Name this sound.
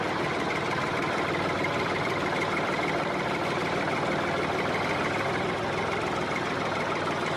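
tractor engine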